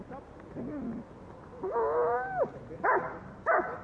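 German Shepherd guarding a helper in a bite sleeve gives a drawn-out whine that rises and falls, then starts barking at him: two loud, sharp barks about half a second apart near the end.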